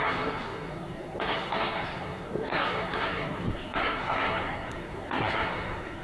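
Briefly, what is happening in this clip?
Badminton racket strikes on a shuttlecock during a rally.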